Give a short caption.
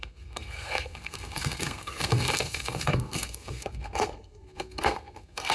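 Cardboard shipping box being torn open, with loud tearing bursts of tape and cardboard, thunks of the flaps, and, after a short pause, more rustling of paper and packaging as the contents are taken out. Quieter scattered handling noises follow, including a paper instruction leaflet being unfolded.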